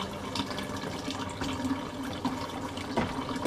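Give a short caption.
Water draining from a water heater tank through a hose and splashing steadily into a plastic tub.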